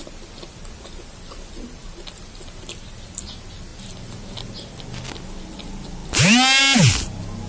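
A person chewing a mouthful of garlic fried rice and skinless longganisa, with soft, wet mouth clicks. About six seconds in, a loud sound swoops up and back down in pitch for just under a second.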